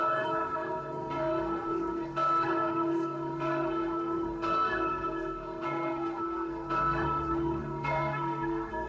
Sv. Jilji
Bells ringing on a Sunday at 6pm
Praha 1-Staré Město, Czech Republic